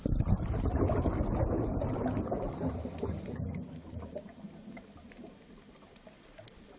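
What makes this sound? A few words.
scuba bubbles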